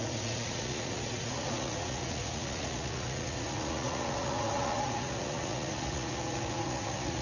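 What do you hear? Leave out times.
Trumpf TruMatic L3030 CO2 laser cutting machine running while cutting sheet metal: a steady machine hum under an even hiss.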